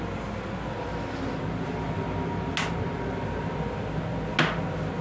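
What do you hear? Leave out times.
Steady hum of the M7 railcar's interior and ventilation.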